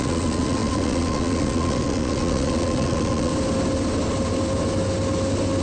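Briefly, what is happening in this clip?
Norfolk Southern GE diesel locomotives under way, heard from a vehicle pacing them: a steady, loud engine drone with a thin whine that slowly rises in pitch.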